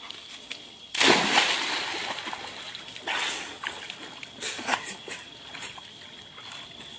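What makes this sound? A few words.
splashing water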